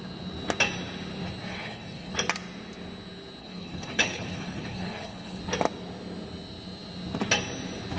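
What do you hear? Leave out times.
Downspout elbow machine crimping a round steel downpipe into a corrugated bend.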